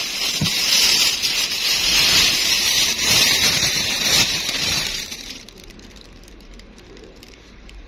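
Hamster screaming: a harsh, breathy hiss held for about five seconds, then dying away.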